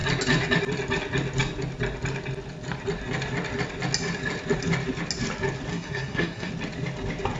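Wire whisk stirring and scraping around a metal saucepan as powdered pigment is whisked into a thick, boiling flour-and-water paste: quick, irregular clicks and scrapes over a steady low hum.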